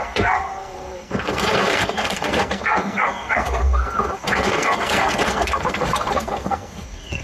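Chickens clucking in short calls, with two longer stretches of rustling, scraping noise in between.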